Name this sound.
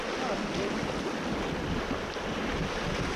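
river rapid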